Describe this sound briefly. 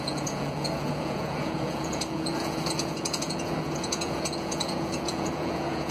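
Mercedes-Benz OM457LA straight-six turbodiesel engine of an O500 UA articulated bus running steadily as the bus drives, heard from inside the rear section near the engine. Fast small rattles from the bus body and windows run through the engine drone.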